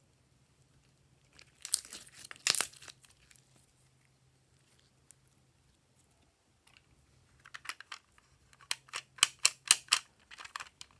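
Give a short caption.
Green glitter slime being squeezed out of a soft plastic container and handled: clusters of small sticky crackles and clicks, in several bursts with short pauses between.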